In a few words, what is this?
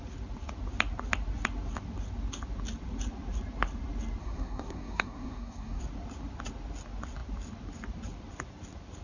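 cane scraping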